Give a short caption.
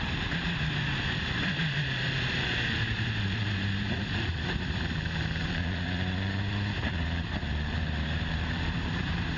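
Formula 3 Dallara-Volkswagen's four-cylinder engine heard onboard at low revs, its pitch dropping in steps as the car slows, under a steady rush of wind noise.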